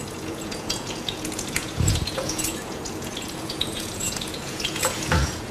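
Slit green chillies frying in hot mustard oil: faint, scattered crackles and ticks of spattering oil, with a couple of soft low thumps.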